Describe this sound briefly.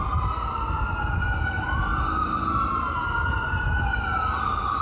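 A wailing siren.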